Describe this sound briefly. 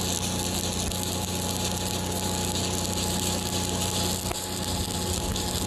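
Shielded metal arc (stick) welding with a 1/8-inch ESAB 7018 electrode at about 124 amps: the arc crackles and sizzles steadily as the bead is run. Underneath it, the Lincoln 305D engine-driven welder powering the arc hums steadily.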